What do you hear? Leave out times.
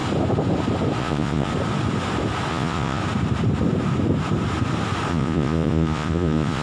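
Steady rushing of a large waterfall in full flood, with wind buffeting the microphone.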